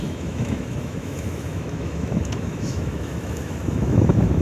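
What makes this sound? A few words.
wind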